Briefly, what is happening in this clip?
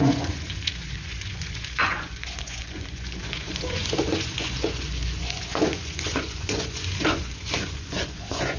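Ham and egg fried rice sizzling in a metal pan while a metal spatula stirs raw eggs into the rice, with many quick clicks and scrapes of the spatula against the pan.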